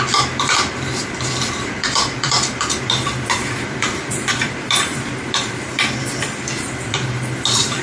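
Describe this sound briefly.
Spoon scraping and clinking against a stainless steel bowl as dhokla batter is emptied into an oiled steel plate, with scattered metal clinks and knocks of steel dishware.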